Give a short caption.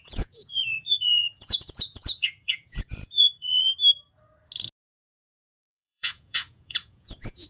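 Male hill blue flycatcher (tledekan gunung) singing: phrases of clear whistled notes that glide up and down.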